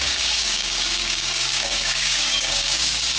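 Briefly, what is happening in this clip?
Chicken pieces sizzling as they fry in ghee in a steel kadai. A metal ladle stirs and turns them, scraping or clinking against the pan a few times.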